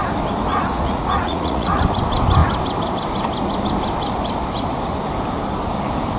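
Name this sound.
waterfowl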